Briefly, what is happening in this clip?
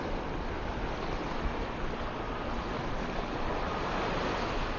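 Surf washing steadily onto a sandy beach.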